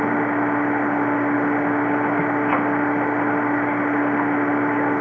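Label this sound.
hum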